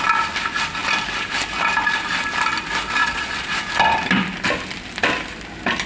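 Wooden spatula scraping and stirring batter-coated pumpkin pieces in a non-stick frying pan while they are sautéed, in quick repeated strokes. The pan is then shaken and tossed, with a few louder knocks about four and five seconds in.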